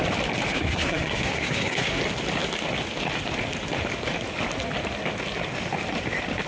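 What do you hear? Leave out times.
Many runners' footsteps slapping on an asphalt lane as a race pack streams past.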